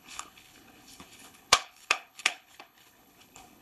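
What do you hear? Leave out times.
Plastic bottom cover of a Lenovo ThinkPad E480 laptop being pressed and snapped back into place: a run of sharp plastic clicks and taps.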